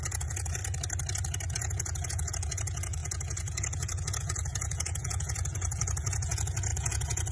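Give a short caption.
Modified Holden Statesman's engine idling with a steady low rumble while the car creeps forward at walking pace.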